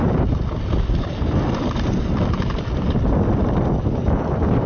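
Enduro motorcycle engine running steadily, with wind buffeting the microphone.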